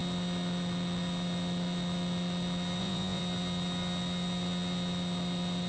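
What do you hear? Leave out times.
Avios Grand Tundra RC floatplane's electric motor and propeller heard from on board the airframe.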